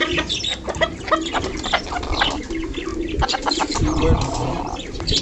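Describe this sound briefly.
Japanese bantam chickens clucking softly while foraging.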